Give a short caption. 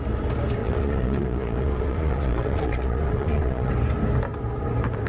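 Steady low mechanical rumble with a faint hum and scattered clicks and rattles.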